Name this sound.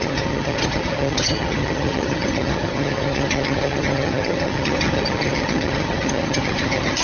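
metal lathe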